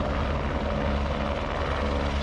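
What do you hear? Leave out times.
Helicopter running close by: a loud, steady drone with rapid rotor beating.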